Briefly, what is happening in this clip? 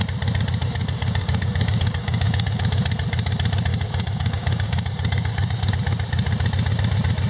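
Harley-Davidson FXSB Breakout's air-cooled V-twin engine idling steadily, with an even low pulse and no revving.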